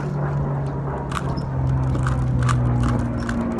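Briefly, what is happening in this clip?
Plastic 3x3 Rubik's cube being turned by hand: quick clicks and scrapes as the layers snap round, coming in runs.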